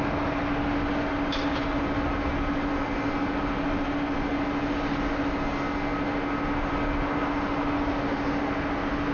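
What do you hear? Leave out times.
Boeing 787 jet engines at takeoff power, a steady rumbling roar with a constant low hum as the airliner climbs away.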